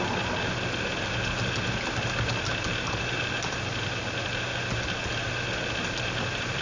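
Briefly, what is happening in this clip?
Light typing on a laptop keyboard.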